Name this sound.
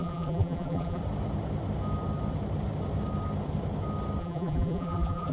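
reverse alarm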